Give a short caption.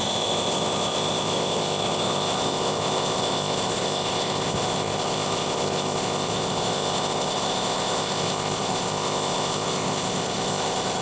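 Sewing machine running steadily at speed, its needle stitching freehand embroidery through fabric held in a hoop.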